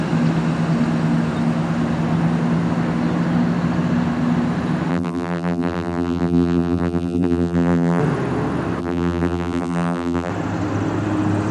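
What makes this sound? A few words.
diesel train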